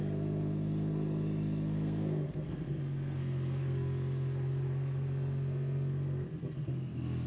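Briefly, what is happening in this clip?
Can-Am Spyder F3's three-cylinder engine running under way at a steady pull.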